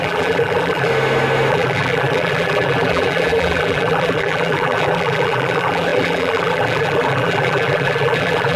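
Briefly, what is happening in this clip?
Creality CR-10 Mini 3D printer running a vase-mode print: a steady whir with a low hum and a few constant tones from its fans and motors, reading about 50 dB on a meter beside it.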